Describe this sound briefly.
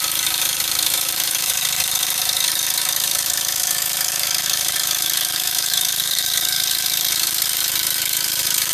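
Mamod TE1A model steam engine running steadily on a gas burner, its small cylinder knocking over a constant hiss.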